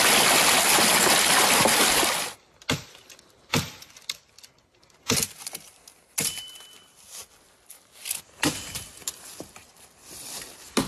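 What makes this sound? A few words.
hatchet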